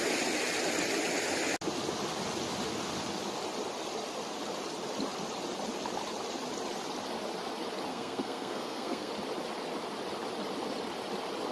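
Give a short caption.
Steady rush of a flowing river or stream over rocks.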